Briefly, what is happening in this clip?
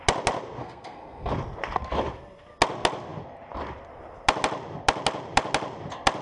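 Scoped semi-automatic rifle firing a string of shots.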